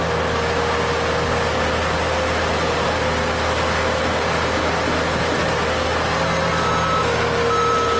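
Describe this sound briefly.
Bobcat S220 skid-steer loader's diesel engine running hard as it digs a bucket of dirt and lifts it over a dump truck's bed.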